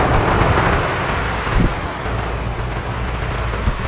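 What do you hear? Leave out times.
Rustling and rubbing as a cloth smooths a vinyl sticker onto a Sintra board and its backing is peeled away, swelling louder in stretches, with scattered light knocks and a steady low hum underneath.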